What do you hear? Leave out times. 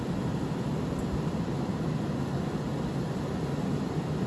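Gas furnace blower fan running on high speed, a steady rush of air with a faint steady tone, blowing through an overheated heat exchanger to cool it down. One brief louder low rumble late on.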